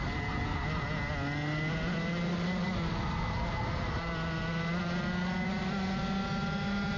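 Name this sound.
kart engine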